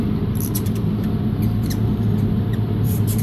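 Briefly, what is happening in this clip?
Hummingbird wings humming as the bird hovers right at the hand while feeding, with high, thin chip notes from the hummingbirds several times.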